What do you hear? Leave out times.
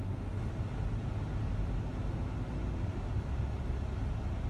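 Steady low road and engine rumble inside a moving vehicle's cabin.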